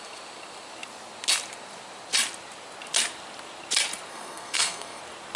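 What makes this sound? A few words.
rib chopper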